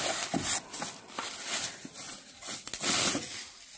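Plastic bubble-wrap packing rustling and crinkling as it is pulled off a box, in irregular bursts, with a sharp click about three seconds in.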